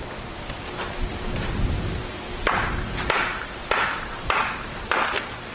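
Hammer blows struck overhead at the top of a stone wall: a few faint knocks, then a steady run of six sharp strikes about two-thirds of a second apart from about halfway through, over wind rumble on the microphone.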